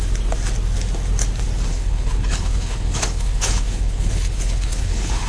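Scissors cutting through rebonded foam carpet padding: a scattering of short, crisp snips over a steady low hum.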